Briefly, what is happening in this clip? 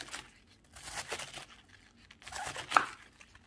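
Fresh cabbage and bok choy leaves being torn, snapped and cut by hand on a plastic cutting board.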